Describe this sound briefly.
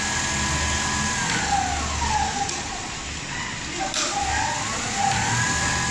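Richpeace automatic template sewing machine running.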